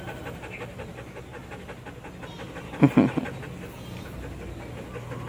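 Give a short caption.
Belgian Malinois panting steadily.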